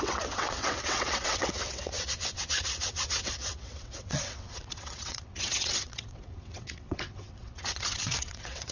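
Hands rolling up a plastic-wrapped diamond painting canvas: a string of rustling, rubbing strokes of paper and plastic, with a couple of sharp light clicks partway through.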